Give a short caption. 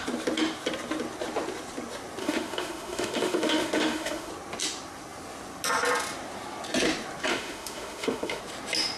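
Hard plastic parts of a Roomba clean base clicking, knocking and scraping against each other and the stone countertop as they are handled, while the suction motor is worked out of its plastic housing. The knocks are irregular.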